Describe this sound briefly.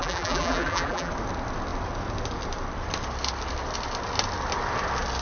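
Wood fire crackling faintly: scattered sharp pops and ticks over a soft, steady hiss.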